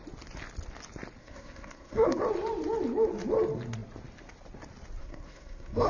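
A dog barking in two runs of quick barks, one about one and a half seconds in and another about five and a half seconds in, from a dog behind a fence.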